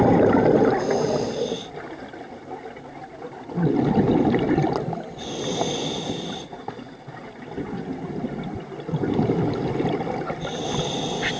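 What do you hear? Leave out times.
A scuba diver breathing through a regulator underwater.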